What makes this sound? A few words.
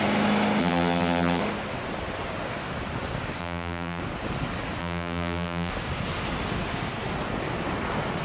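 ocean waves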